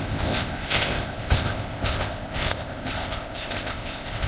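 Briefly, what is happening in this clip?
Wagons of a loaded broad-gauge ore train rolling past.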